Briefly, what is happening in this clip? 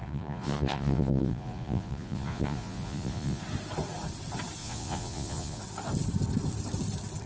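JCB 3DX backhoe loader's diesel engine running steadily under load as the bucket digs into a pile of stone chips and tips them into a tractor trolley.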